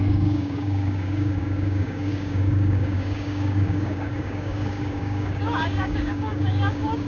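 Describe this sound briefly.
A small motorboat's engine running steadily under way, a constant low drone with a few steady higher tones, over the rush of water and wind.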